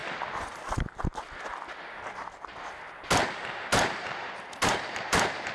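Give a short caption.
Semi-automatic rifle fire during a practical shooting stage run.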